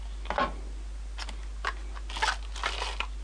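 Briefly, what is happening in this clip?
Plastic packaging crinkling and rustling as hands rummage through a box of wrapped microscope accessories, with scattered small clicks and knocks of parts being handled.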